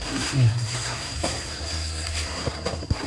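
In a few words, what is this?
man's voice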